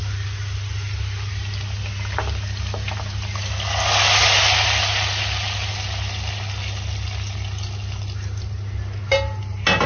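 Hot-oil tadka sizzling, with a louder burst of sizzle about three and a half to four and a half seconds in as it is poured from the frying pan into a pot of daal. A steady low hum runs underneath, and a few cookware clatters come near the end.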